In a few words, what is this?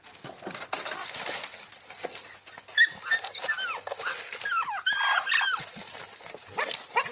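dog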